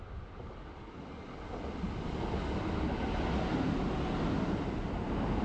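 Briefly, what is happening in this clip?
A Kintetsu electric commuter train running along the platform track.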